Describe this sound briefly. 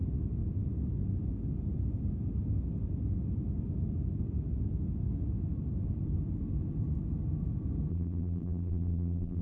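Steady, even rumble of jet engines and airflow heard inside the cabin of an Airbus A320-family airliner, seated by the wing during the descent.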